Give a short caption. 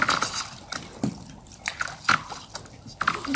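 Lake water sloshing and thin ice crunching, with scattered sharp clicks and scrapes as a person hauls herself out of the water onto the ice with hand-held ice picks.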